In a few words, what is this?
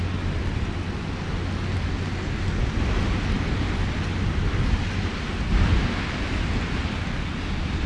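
wind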